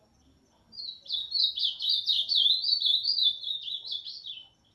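Ultramarine grosbeak (azulão) singing one phrase of rapid warbled notes sliding up and down, starting about a second in and lasting about three and a half seconds.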